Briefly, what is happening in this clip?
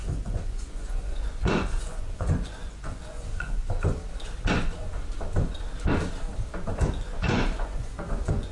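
Daytona 3-ton low-profile hydraulic floor jack being pumped with its handle, the lifting arm rising.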